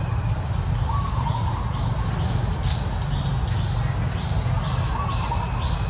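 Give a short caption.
Outdoor ambience.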